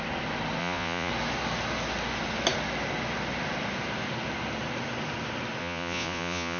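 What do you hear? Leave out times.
Stainless-steel kitchen tongs clicking and clacking against a steel flat-top griddle while toppings are laid on toast, over a steady background hiss. The clicks are scattered.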